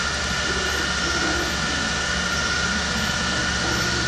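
Steady background hum and hiss with a faint constant high whine: room noise from the recording setup.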